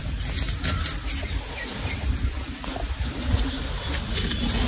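Insects chirring steadily in a high, even band, with a faint low rumble underneath.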